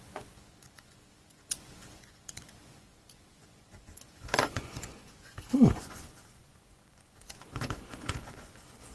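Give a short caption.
Sharp little clicks of a metal spudger against the casing of a Linn Axis turntable motor.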